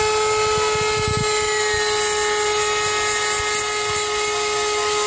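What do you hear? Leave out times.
A die grinder and a Dremel running at a steady high-pitched whine.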